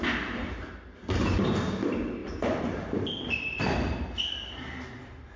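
Training sabres clashing and striking in a sparring bout, with thuds of stamping footwork on the gym floor. A few sharp impacts come about a second apart, with a couple of brief high-pitched ringing tones near the middle, and the action dies down near the end.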